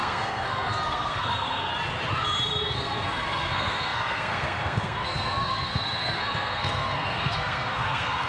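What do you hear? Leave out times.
Hubbub of a large, echoing sports hall during volleyball play: many overlapping voices.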